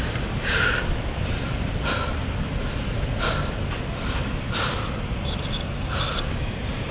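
A climber's heavy breathing close to a body-worn microphone: five breaths, about one every second and a half, from the effort of climbing. A steady low rumble runs underneath.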